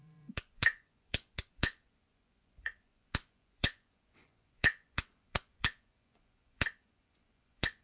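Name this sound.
hand clapping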